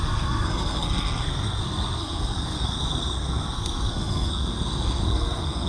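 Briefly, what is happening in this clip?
Outdoor ambience of insects, crickets or similar, trilling steadily in a high band, over a low, even rumble.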